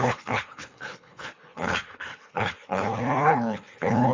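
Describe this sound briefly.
A dog snarling and growling aggressively in rapid, choppy bursts, the sound of an attacking dog.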